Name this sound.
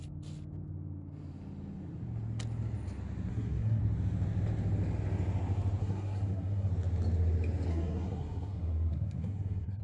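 vehicle engine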